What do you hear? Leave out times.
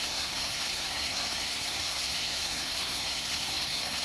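Vertical band sawmill running steadily as it rips a teak log lengthwise: a continuous machine noise with a constant high whine.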